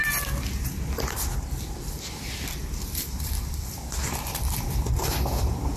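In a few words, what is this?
cat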